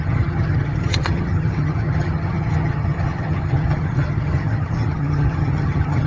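V8 engine of a 1979 Pontiac Trans Am running steadily with a low rumble as the car is backed in. Two short sharp clicks about half a second in.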